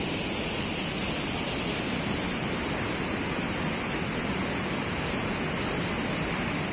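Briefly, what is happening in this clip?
Waterfall rushing as a steady, unbroken roar of falling water, with a constant high hiss on top.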